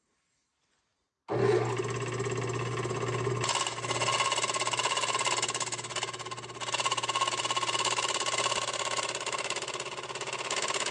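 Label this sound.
scroll saw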